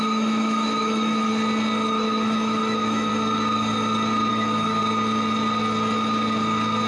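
A steady drone of many instruments holding the notes A and E together as one unchanging chord, strongest on a low A.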